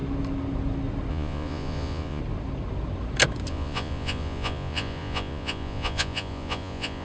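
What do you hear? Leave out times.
Car interior at low speed: steady engine and road rumble.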